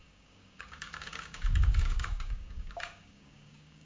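Typing on a computer keyboard: a run of key clicks between about one and three seconds in, with a low thump in the middle of it.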